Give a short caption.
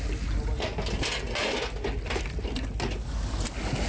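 Blue crabs and fish being handled in a cooler of water.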